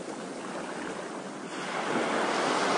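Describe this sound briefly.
Surf washing onto a sandy beach.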